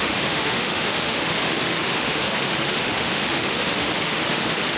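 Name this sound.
stream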